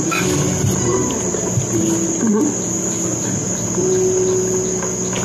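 Steady, high-pitched trill of crickets with a low hum beneath it. Over it come faint clicks and mouth sounds of someone eating with their fingers, and a short hummed sound about two seconds in.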